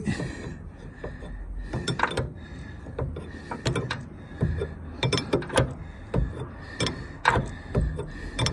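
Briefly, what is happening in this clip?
Steel wrench clicking and clinking against a hydraulic fitting as it is turned and reset, threading the fitting into the log splitter's control valve: irregular sharp metallic clicks with short pauses between.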